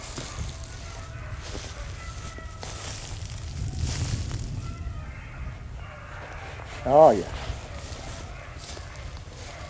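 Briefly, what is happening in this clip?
Beagles baying as they run a rabbit through the brush.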